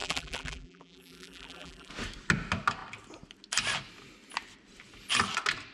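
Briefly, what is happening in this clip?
Irregular knocks, clanks and scraping of tools on bolts and metal as the rear skid plate of a Yamaha YXZ1000R is unbolted and pulled off.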